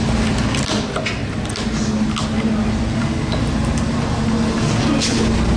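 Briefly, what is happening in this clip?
A screwdriver prying old cane webbing up out of a chair frame's glued groove, giving scattered sharp clicks and snaps as the cane and glue break loose, over a steady low hum.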